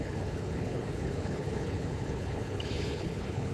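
Fresh-cut potato fries bubbling in hot oil in a stainless countertop deep fryer basket, a steady noise, with one brief higher sound about two and a half seconds in.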